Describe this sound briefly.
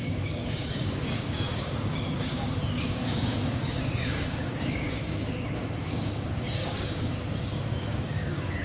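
Outdoor ambience: birds calling with many short, high chirps that sweep down in pitch, scattered irregularly, over a steady low rumble of background noise.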